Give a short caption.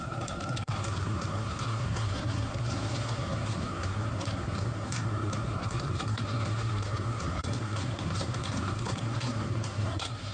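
Small metal parts clicking and tapping on a workbench in irregular light ticks, over a steady low hum.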